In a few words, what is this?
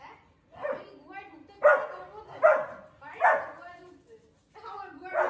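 dog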